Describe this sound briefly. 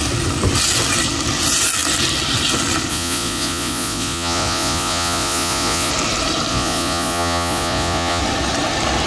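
Chopped vegetables sizzling steadily in olive oil in a stainless steel pot, with a silicone spatula scraping and knocking against the pot several times as they are stirred.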